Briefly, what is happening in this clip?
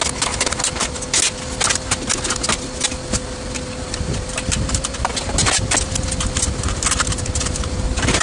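Scattered clicks, knocks and clatter of a Brother laser printer's plastic housing and parts being handled and taken apart.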